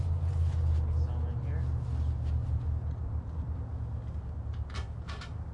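A steady low rumble that slowly fades, with two sharp clacks about four and a half seconds in as a red plastic gas can is handled and set down on the grass.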